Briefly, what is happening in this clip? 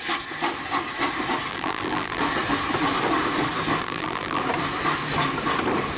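Steam saddle-tank locomotive pulling away with a train, its exhaust chuffing in a regular beat that gradually quickens as it gathers speed.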